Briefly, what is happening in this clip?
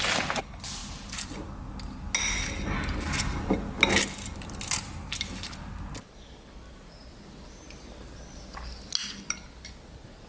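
Kitchen handling sounds as a breakfast bowl is made: a spoon clinking on a ceramic bowl and rustling as toppings go onto yogurt and fruit.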